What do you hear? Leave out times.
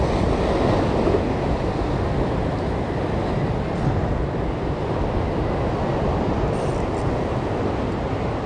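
Ocean surf breaking and washing over rocks, with wind buffeting the microphone; it grows louder.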